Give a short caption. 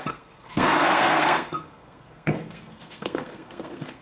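Packing tape on a cardboard box being torn.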